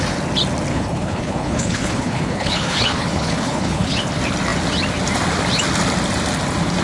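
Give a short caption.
Small birds giving short, scattered high chirps over a steady low rumble of outdoor ambience.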